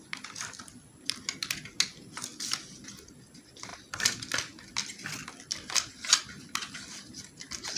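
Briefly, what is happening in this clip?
Pink plastic toy makeup compact being handled on a table: scattered small clicks and taps of plastic, coming in clusters.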